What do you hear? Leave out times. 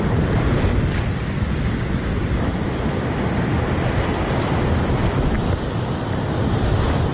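Whitewater rapids rushing and churning around a kayak, heard close up from a camera on the boat, with heavy wind and water buffeting on the microphone. Steady throughout.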